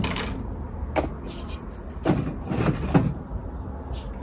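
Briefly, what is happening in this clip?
Sticks of firewood knocking and clattering as they are pushed into the firebox of a cast-iron wood-burning cook stove, over a low steady rumble.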